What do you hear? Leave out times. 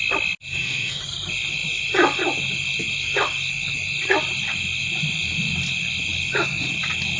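Insects keeping up a steady, high, unbroken chorus.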